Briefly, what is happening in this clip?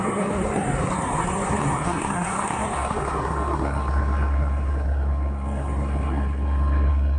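Caterpillar D4H Series II crawler dozer's diesel engine idling steadily.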